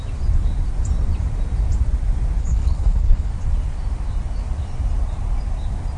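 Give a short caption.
Forest ambience: a steady low rumble under many small, high chirps scattered throughout.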